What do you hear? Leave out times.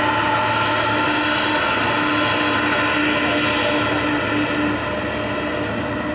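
Boeing 747-400's jet engines running at low taxi power.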